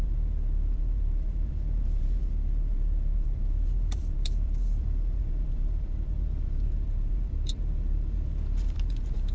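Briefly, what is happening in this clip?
Steady low rumble of a car driving at highway speed, engine and tyre noise heard from inside the cabin.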